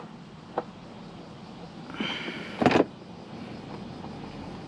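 Plastic clicks and knocks from a Honda NC700X's fairing panels and clips being worked loose by hand: two sharp clicks near the start, a brief scrape about one and a half seconds in, then a loud clatter of knocks about two and a half seconds in.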